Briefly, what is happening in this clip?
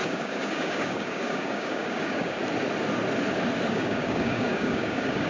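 Train whistles sounding.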